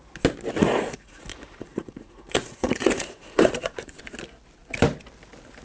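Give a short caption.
Hands handling and tearing open a sealed corrugated cardboard shipping case: a string of sharp knocks and scrapes of cardboard.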